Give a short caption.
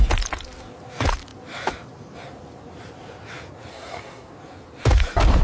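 Heavy thuds.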